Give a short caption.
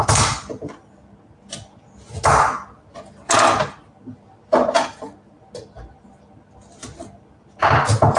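A kitchen knife that is not very sharp chopping through pumpkin and knocking on the cutting board.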